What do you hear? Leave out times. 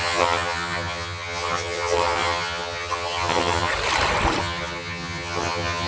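Surf washing up the shore.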